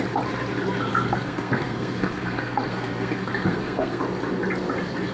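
Hydrogen peroxide poured from a bottle in a thin stream into a stainless steel bowl of baking-soda solution: faint, irregular drips and splashes over a steady low hum.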